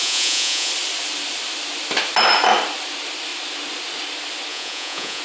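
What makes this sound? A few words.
sizzling pan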